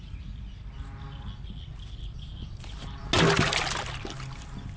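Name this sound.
fish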